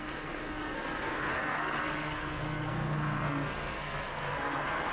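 Car driving slowly in traffic on a wet road, heard from inside the cabin: a steady engine hum and tyre noise, the hum growing stronger for about a second midway.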